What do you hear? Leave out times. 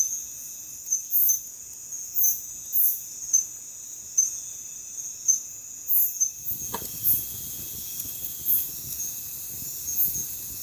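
Night-time forest insects.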